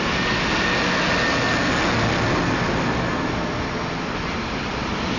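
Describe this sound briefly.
Large modern diesel farm tractors, among them a John Deere, driving past one after another on a tarmac road.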